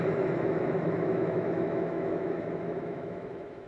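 Steady car engine and road hum, fading out gradually to silence.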